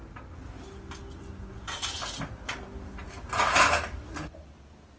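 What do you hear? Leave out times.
Scattered light clicks and knocks of someone moving about and handling things, with two short scuffing noises.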